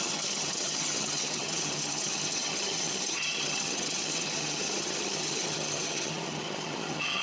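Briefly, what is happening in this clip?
Steady workshop machinery noise.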